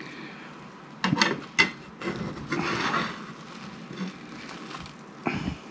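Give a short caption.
Metal fork scraping and clicking against a frying pan as a cooked omelette is loosened from it.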